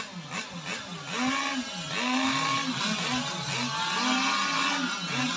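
Engines of radio-controlled racing boats running flat out. The high engine note swings up and down in pitch over and over, about twice a second, and grows louder about a second in.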